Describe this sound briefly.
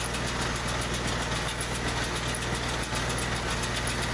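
Tractor engine running steadily under load while driving a New Holland 317 small square baler through its PTO shaft, the baler working as it picks up and bales hay.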